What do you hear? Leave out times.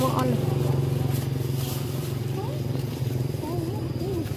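A motor idling steadily, a constant low hum, with people talking quietly over it.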